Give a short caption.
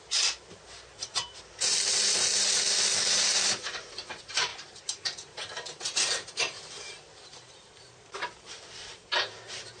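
Angle grinder with an abrasive cutting disc, mounted in a chop stand, runs and cuts a steel tube, its pitch sagging under load and recovering.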